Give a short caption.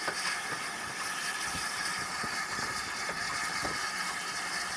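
Steam locomotive hauling a train, heard from a carriage window: uneven exhaust beats and wheel clatter.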